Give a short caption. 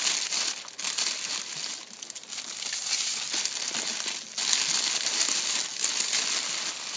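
Clear plastic flower sleeves crinkling and rustling steadily as wrapped hydrangea bunches are handled and packed into a cardboard box.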